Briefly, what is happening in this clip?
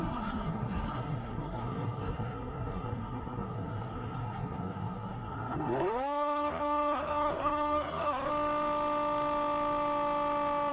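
Hawk Sky RC plane's electric motor and propeller running with a steady, high whine, loud and close as heard from a camera on the plane.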